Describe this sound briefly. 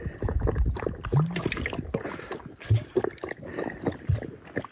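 A dog lapping water from a collapsible bowl, with small clicks and splashes.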